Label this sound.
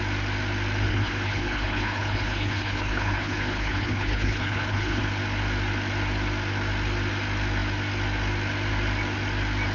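aquarium equipment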